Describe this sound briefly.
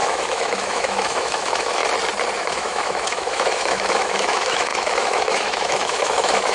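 Plastic toy dump truck and trailer rolling over gritty ground, their wheels and bodies rattling steadily, with scattered clicks.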